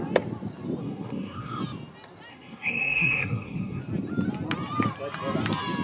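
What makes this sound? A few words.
whistle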